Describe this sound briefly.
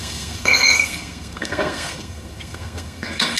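Steel press tooling (a mandrel and a plate adapter) clinking and knocking against a wheel hub and brake disc as it is set up in a shop press to press in a wheel-bearing race.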